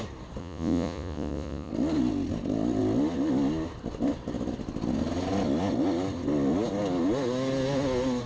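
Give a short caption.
Dirt bike engine running under hard riding, its pitch climbing and falling over and over as the throttle is opened and closed.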